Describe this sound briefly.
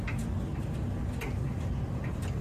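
Light scattered clicks and ticks of a brake line fitting being threaded in by hand.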